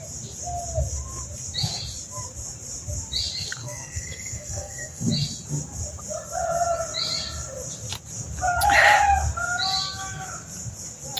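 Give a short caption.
A rooster crowing, faint.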